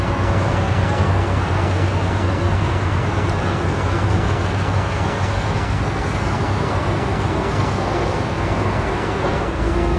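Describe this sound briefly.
Steady engine drone of an aircraft tow tractor pulling a widebody airliner, with a low hum throughout.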